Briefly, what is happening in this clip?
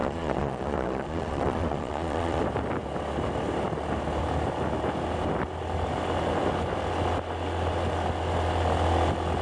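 Motorcycle engine running steadily as it rides along a road, a constant low hum with road noise over it.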